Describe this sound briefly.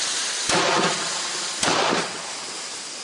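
Fireworks mounted on a small model truck going off: a loud, steady spraying hiss broken by bursts of rapid crackling pops.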